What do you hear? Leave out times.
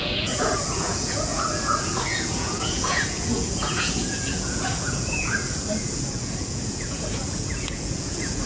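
Birds chirping: many short, scattered high chirps over a steady hiss, with a few sharp clicks.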